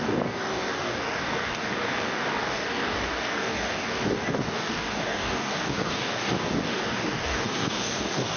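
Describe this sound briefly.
R42 subway train running into an elevated station: a steady rumble and rattle of steel wheels on the track.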